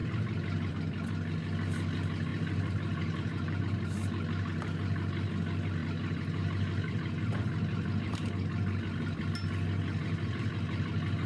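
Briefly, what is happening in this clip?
An engine idling steadily, an even hum that does not change speed, with a few faint ticks over it.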